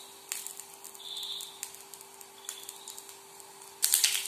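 Seeds heating in oil in a kadai: a few scattered pops and ticks, then about four seconds in a dense crackling as the seeds start to splutter.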